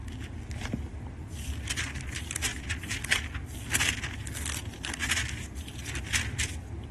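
Thin Bible pages being flipped and turned by hand: a faint run of quick, crisp paper rustles that starts about one and a half seconds in and dies away near the end, as he looks for a passage.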